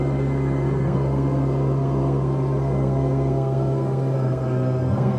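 Komatsu PC128 excavator's diesel engine running steadily under hydraulic load, heard from inside the cab, with a steady drone and thin whine from the hydraulics. The sound shifts and grows slightly louder near the end as the bucket scoops and curls dirt.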